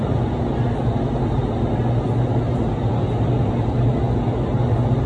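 Vertical wind tunnel of an indoor skydiving centre running at flying speed: a steady rush of air over a deep, constant fan hum, heard through the flight chamber's glass wall.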